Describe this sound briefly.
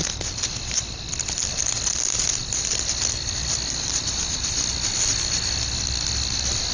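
Insects trilling steadily in one continuous high tone, with scattered light clicks and rustles from the mini pig moving on concrete and grass and being petted.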